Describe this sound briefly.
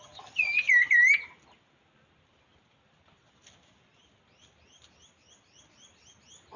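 Songbird calls.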